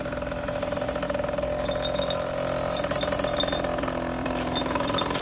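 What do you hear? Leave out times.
Diesel railcar set running along the track.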